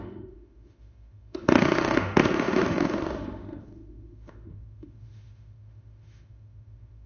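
Coiled-spring door stopper flicked by a puppy, twanging with a buzzing rattle: a short twang right at the start, then a loud one about one and a half seconds in that dies away over a couple of seconds, followed by a few faint taps.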